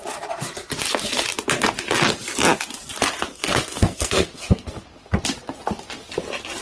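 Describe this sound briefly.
Clear plastic wrap being pulled and peeled off a cardboard router box, crinkling and crackling irregularly.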